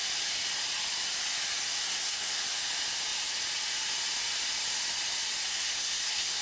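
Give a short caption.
Steam locomotive close alongside with a loud, steady hiss of escaping steam.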